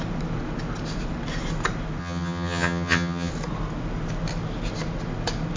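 Wooden slats of a wooden puzzle box sliding and being handled: light wood-on-wood rubbing with a few faint, irregular clicks.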